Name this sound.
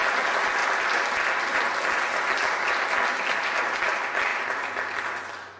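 applause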